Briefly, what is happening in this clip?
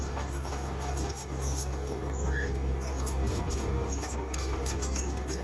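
Bulldozer's diesel engine working under load.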